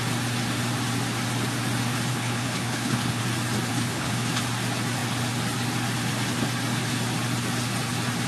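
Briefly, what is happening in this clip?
Steady hiss with a low hum from a stove with lit gas burners and a pan on it.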